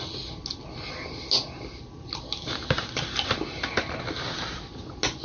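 A person eating soft iced sponge cake: quiet chewing and mouth sounds, with a few sharp clicks, the loudest about one and a half seconds in.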